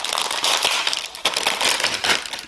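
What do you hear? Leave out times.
Small plastic food packet crinkling as it is torn open and handled.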